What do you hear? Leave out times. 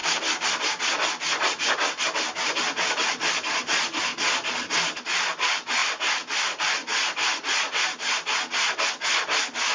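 Long sanding block pushed back and forth by hand over hard-set EverCoat body filler, leveling the built-up ridge.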